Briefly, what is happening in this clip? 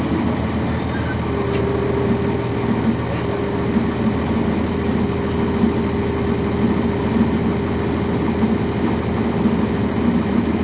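Cummins ISC diesel engine of a 1999 NovaBus RTS transit bus running steadily, heard from on board.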